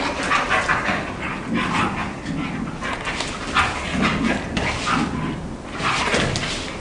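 Dog panting and sniffing, with irregular soft rustling as it moves about on sheepskins and fabric.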